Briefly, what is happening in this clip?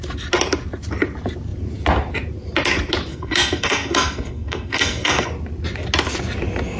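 Irregular small clicks and light taps from hands working the front brake lever, brake-light switch and its wiring on a motorcycle handlebar.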